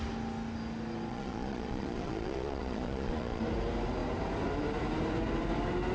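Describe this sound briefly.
New York City subway train standing at a station platform, its equipment giving a steady hum.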